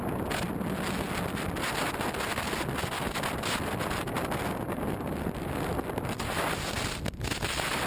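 Steady wind buffeting on the microphone of a camera mounted outside a fast-moving Jeep Wrangler JK diesel, with its engine and tyres on the sand track running underneath. The noise dips briefly a little before the end.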